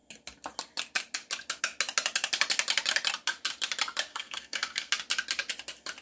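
An egg being beaten in a small cup: the utensil clicks quickly and evenly against the cup's sides, about eight clicks a second. The beaten egg is for an egg wash on a pie crust.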